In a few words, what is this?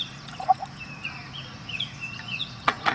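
bird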